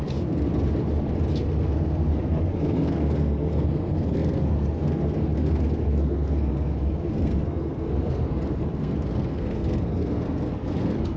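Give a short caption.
Cab noise of a Maxus e-Deliver 7 electric van driving over cobblestones at about 35 km/h: steady tyre rumble with many small rattles, which the driver puts down to poorly fitted panels in the rear cargo box.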